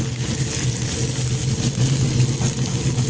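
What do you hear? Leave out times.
Ground beef and tomato paste sizzling in hot oil in a pan, with a spatula stirring and scraping through the mixture. A steady low hum runs underneath.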